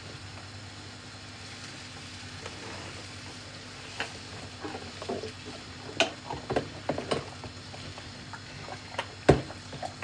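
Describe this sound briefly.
Pans of mushrooms and onions in beef stock cooking on a gas hob with a steady low hiss.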